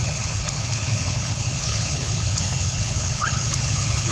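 Steady outdoor background noise: a constant low rumble with an even high hiss over it, a few faint clicks, and one short rising chirp about three-quarters of the way through.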